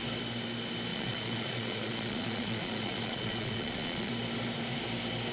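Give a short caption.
Steady mechanical hum and rushing noise of reef aquarium equipment (pumps and fans), with a thin high whine over a low drone.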